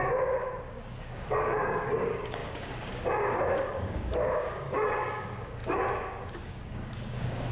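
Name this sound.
dog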